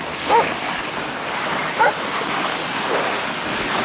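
Avalanche rescue dog barking twice, short barks about half a second and two seconds in, its alert that it has found a buried person. Steady wind noise on the microphone underneath.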